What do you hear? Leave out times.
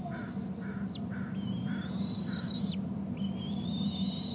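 A bald eaglet's food-begging calls.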